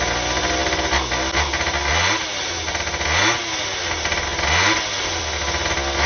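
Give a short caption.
A 50cc two-stroke pocket bike engine is pull-started, catches almost at once, and runs steadily.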